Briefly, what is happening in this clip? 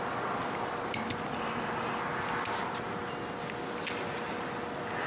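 Small carburetor parts being handled and reassembled by hand on a workbench: scattered light clicks and taps of metal and plastic parts, with soft rubbing and shuffling between them. A faint steady hum runs underneath.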